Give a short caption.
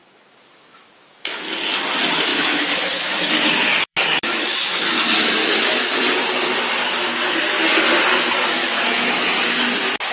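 Tri-ang OO gauge model Class 31 diesel locomotive running on track: its electric motor whirring and wheels rolling on the rails.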